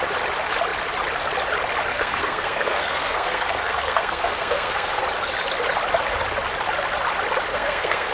Malá Hraštice, Malá Hraštice, Czechia - Forest brook in spring
Voznický potok zurčing, birds singing on a sunny April day.
Recorded with Zoom H2n, 2CH, deadcat.